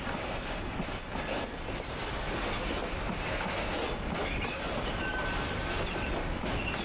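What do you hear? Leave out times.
Freight train of covered wagons rolling past close by: loud rumble of steel wheels with a clatter of clicks over the rail joints and a few brief high wheel squeals.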